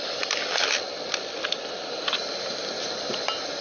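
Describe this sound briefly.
Plastic spork scraping cooked rice out of a thin plastic rice tray into a bowl.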